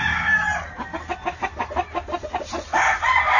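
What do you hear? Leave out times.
Several penned gamefowl roosters crowing in turn, about five long crows, with some clucking between them.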